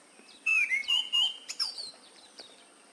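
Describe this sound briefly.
Orange-banded thrush (Timor ground thrush) singing.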